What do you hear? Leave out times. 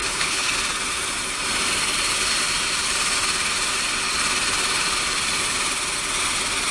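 Twin turboprop engines of a Canadair CL-415 water bomber idling on the ground, a steady turbine whine with high tones over a constant rush of propeller noise.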